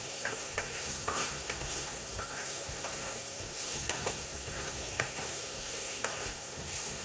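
Diced chicken sizzling in oil in a cast-iron skillet over high heat, with a steady hiss throughout. A wooden spatula scrapes the pan and knocks against it irregularly, about once or twice a second, as the pieces are stirred, and some knocks leave a brief ring from the pan.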